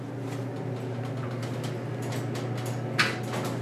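Elevator doors sliding shut and the car starting upward, over a steady low hum, with a brief sharp click about three seconds in.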